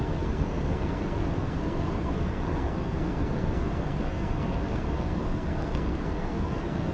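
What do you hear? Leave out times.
Steady low background rumble and hiss with a faint constant hum, unchanging throughout and with no distinct events.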